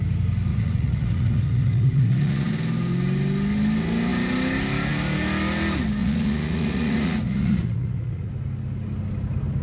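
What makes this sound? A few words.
car engine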